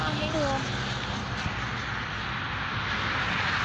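A steady, loud rushing engine drone with a low hum running under it, after a woman's brief words at the start.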